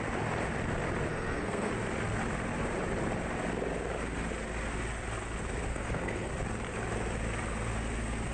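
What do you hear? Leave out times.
Helicopter hovering low and setting down: the rotor and turbine engine run loud and steady.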